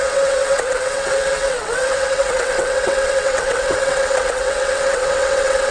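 Electric motor of a ZHENDUO Uzi foam-dart blaster whining steadily as it fires Quick Darts on full auto, its pitch dipping briefly three or four times, with faint clicks.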